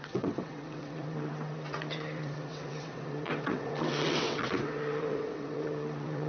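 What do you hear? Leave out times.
Nail gun shooting a few nails into a glued mitred hardwood picture-frame corner.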